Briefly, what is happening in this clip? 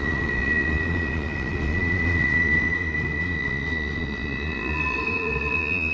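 Double-stack intermodal freight cars rolling past with a steady low rumble.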